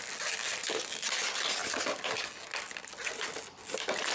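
Plastic toy packaging crunching and crackling in a continuous, irregular jumble as hands wrestle a figure free of it. It is loudest at the start and again shortly before the end.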